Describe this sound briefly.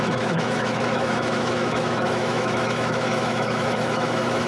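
Milling machine spindle running steadily while drilling bolt holes in an aluminium end cap: a constant motor hum under a hiss of cutting noise.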